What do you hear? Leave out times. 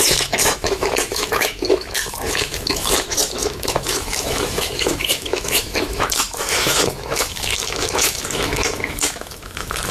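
Close-miked chewing of braised pig's trotters (jokbal): the chewy, gelatinous skin and meat worked in quick, dense bites and chews.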